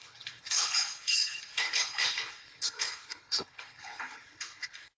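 Irregular light clicks and clinks of hard debris, about ten over a few seconds, the loudest with a brief ring about a second in, growing fainter toward the end: footsteps over broken tile and rubble.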